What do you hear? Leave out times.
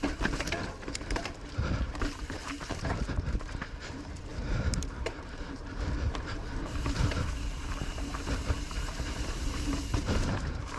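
Mountain bike ridden down a dirt singletrack: a constant rush of wind on the microphone and tyres on the ground, with frequent rattles and knocks as the bike goes over roots and bumps and a steady hum underneath.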